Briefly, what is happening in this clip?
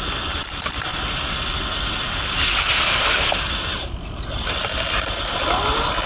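Radio-controlled Komatsu HM300 articulated dump truck tipping its bed: a small electric motor whines steadily while the bed lifts.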